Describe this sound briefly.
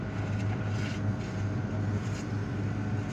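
Sewage vacuum truck's engine and suction pump running steadily, its thick suction hose drawing grease sludge from the septic tank, with a few short swells of hissing noise over the low hum.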